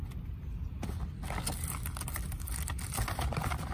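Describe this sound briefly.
A cardboard box and paper inserts being handled: scattered crackles, rustles and clicks over a steady low rumble.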